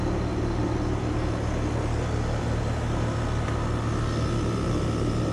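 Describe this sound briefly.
Lennox Merit 14HPX heat pump outdoor unit running with a steady mechanical hum and rushing noise, during its defrost cycle in freezing weather.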